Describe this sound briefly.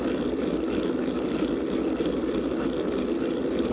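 Steady rush of wind over a camera mounted on a moving road bicycle, mixed with tyre noise on a wet road surface; an even, unbroken noise without pauses.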